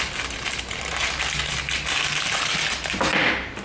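Thin plastic packaging crinkling and rustling as it is handled, with one sharper, louder crackle a little after three seconds in.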